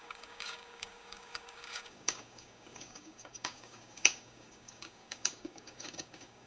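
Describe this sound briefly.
Scattered light clicks and taps of wooden puzzle frames and stretched rubber bands being handled and seated in their notches.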